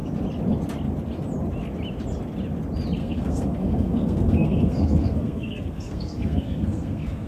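Many small birds chirping in quick short calls over a steady low rumble that builds about halfway through and then eases off.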